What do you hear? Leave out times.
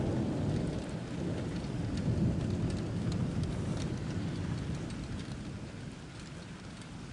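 Steady rain with rolling thunder.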